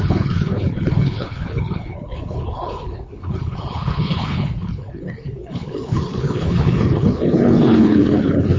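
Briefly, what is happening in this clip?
Hero Splendor Plus motorcycle's small single-cylinder four-stroke engine running as the bike rides along at low town speed.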